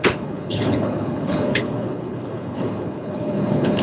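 Interior noise of a double-deck TGV high-speed train in motion: a steady rumble with a faint steady whine, broken by several short clicks and rattles.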